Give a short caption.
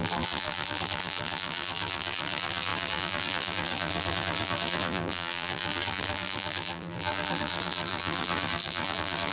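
Steel chisel scraping old dried glue off the oak bookcase's loosened joints in quick repeated strokes, cleaning them for re-gluing.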